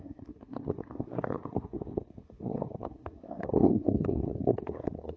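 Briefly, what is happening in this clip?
Empty stomach growling and gurgling: a string of uneven rumbles of varying length, some swelling loud, with short crackling clicks in between.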